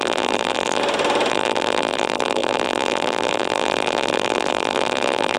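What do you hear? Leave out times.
Film projector running steadily: an even mechanical whirring clatter with a steady hum, unchanging throughout.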